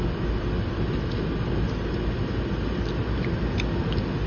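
Steady low outdoor background rumble with a faint steady hum and a few faint clicks.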